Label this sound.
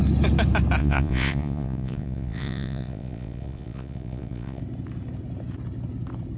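truck exhaust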